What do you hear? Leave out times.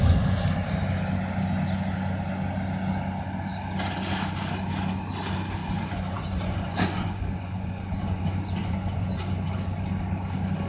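Diesel engines of an excavator and dump truck running steadily.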